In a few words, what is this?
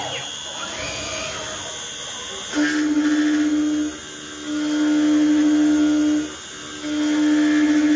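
CNC lathe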